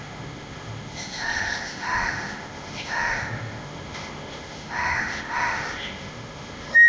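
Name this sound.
whistle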